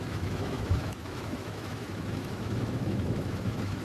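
Heavy rain pouring steadily, with a low rumble underneath and a few sharp drips close by, one about a second in.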